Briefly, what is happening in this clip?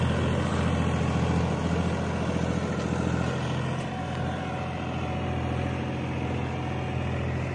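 A John Deere tractor's diesel engine runs steadily as it hauls a trailer heaped with soil.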